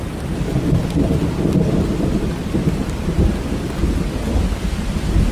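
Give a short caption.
Thunderstorm: steady rain with rolling thunder.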